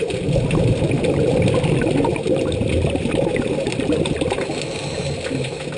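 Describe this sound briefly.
Scuba diver's regulator breathing underwater: four long rushing, gurgling bursts of exhaled bubbles, with quieter stretches between for the inhalations.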